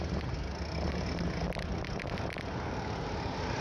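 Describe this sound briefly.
Wind rushing over the microphone and road noise from a bicycle ride, with four short bursts of rattling clicks.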